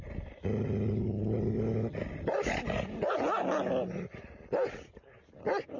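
A black wolfdog growling low and steadily while guarding a meaty bone from a bigger dog. The growl then becomes a louder, wavering snarl, and three short barks come near the end.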